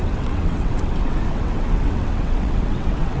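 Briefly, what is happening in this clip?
Outdoor city ambience: a steady low rumble with a few faint bird chirps over it.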